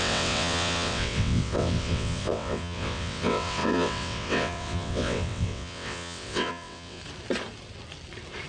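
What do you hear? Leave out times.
Wooden spatula stir-frying shrimp and egg in a large metal wok, over a steady sizzle; the spatula knocks against the wok again and again at irregular intervals, each knock making the metal ring briefly.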